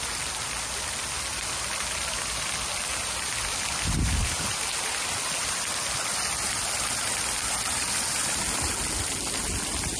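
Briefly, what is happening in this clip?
Many vertical water jets of a plaza fountain falling back onto wet paving: a steady splashing hiss like heavy rain that slowly grows louder.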